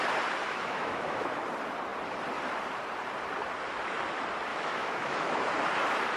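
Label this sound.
sea waves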